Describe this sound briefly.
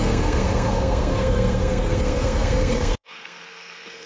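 Power tools cutting the sheet steel of a truck cab floor. An angle grinder with a cut-off wheel runs briefly.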